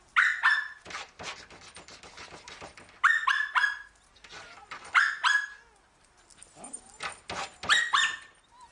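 Small dog barking in four short bursts of two or three yappy barks each, a few seconds apart, with softer knocks and taps between the bursts.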